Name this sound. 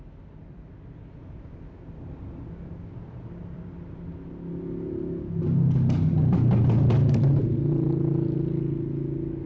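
engine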